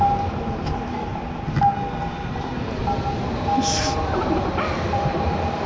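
Steady room noise in a hall, with a faint hum that comes and goes and a brief hiss about three and a half seconds in.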